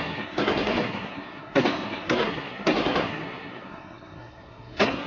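Short bursts of automatic gunfire, six in all, each a quick rattle of shots that fades away, with a pause before a last burst near the end.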